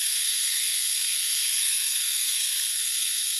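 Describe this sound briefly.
Garden hose nozzle spraying water in a steady hiss, watering potted succulents.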